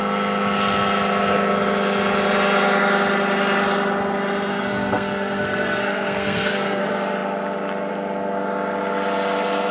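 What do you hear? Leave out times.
Fresh Breeze BulliX paramotor trike's engine and pusher propeller droning at a steady pitch as it flies past overhead.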